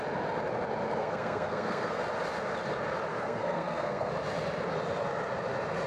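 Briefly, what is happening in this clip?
Sea Harrier jump jet hovering on its Rolls-Royce Pegasus vectored-thrust turbofan: loud, steady jet engine noise.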